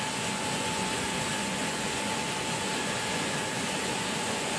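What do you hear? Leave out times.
Steady loud machinery roar of an aluminium vortex-well melting furnace, with a constant high whine running through it, while briquetted aluminium chips are fed into the molten metal.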